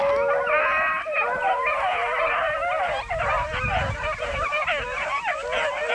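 A pack of beagles baying in chorus, many overlapping voices calling without a break: the hounds are running a rabbit.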